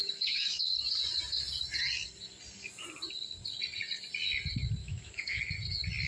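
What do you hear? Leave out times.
Steady outdoor chorus of insects.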